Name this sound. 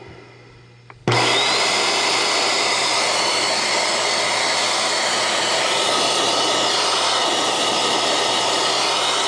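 vacuum cleaner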